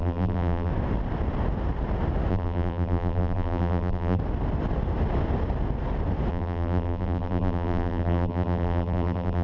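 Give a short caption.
Steady wind and road rush from an open-top convertible cruising at highway speed.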